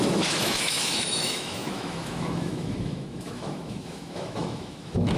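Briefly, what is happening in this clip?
Controlled demolition of a concrete overhead water tank.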